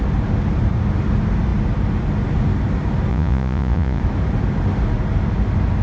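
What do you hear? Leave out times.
Road and engine noise inside a car's cabin while driving at highway speed: a steady low rumble with a constant hum underneath.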